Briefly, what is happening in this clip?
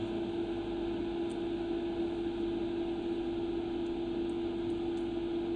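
Steady hiss of argon purge gas flowing from the cylinder through the hose into a stainless steel exhaust link pipe, over a steady fan hum.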